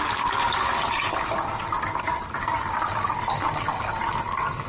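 Water pouring in a faint trickle from a glass measuring cup into a cut-down plastic bottle, filling it up to its zero mark, growing fainter toward the end.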